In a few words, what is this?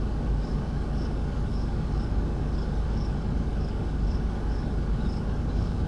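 insect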